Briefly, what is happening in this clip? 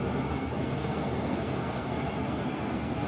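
P-38 Lightning's twin Allison V-12 piston engines running steadily at idle after start-up, a loud, even drone.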